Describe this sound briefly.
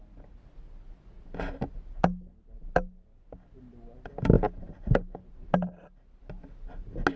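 Handling noise close to the microphone: irregular sharp clicks and rubbing, with muffled voices at times.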